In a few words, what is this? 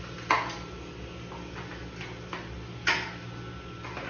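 toilet valve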